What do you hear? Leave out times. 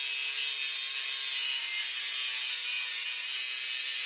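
Angle grinder with a cut-off disc cutting steel square tube.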